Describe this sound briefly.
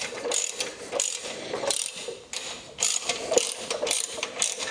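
Socket ratchet wrench clicking as the bolts holding a reel mower's handle are tightened.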